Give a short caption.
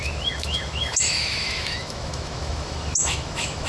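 Backyard songbirds calling.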